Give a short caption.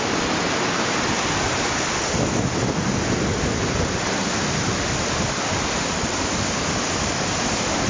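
Choppy waves washing steadily onto the shore, with wind buffeting the microphone in gusts.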